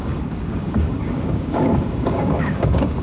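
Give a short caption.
Steel tow bar arms scraping and lightly knocking against the car's frame rails as the bar is offered up and pushed into place.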